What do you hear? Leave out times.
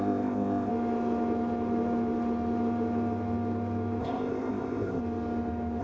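1977 DEVE hydraulic elevator's drive humming steadily as the car travels between floors.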